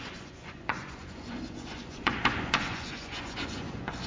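Chalk writing on a blackboard: faint scratching of the chalk with a handful of sharper taps, several of them close together around two and a half seconds in.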